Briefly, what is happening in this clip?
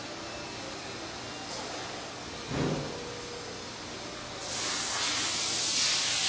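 Grinder on a carbide tool grinder running steadily.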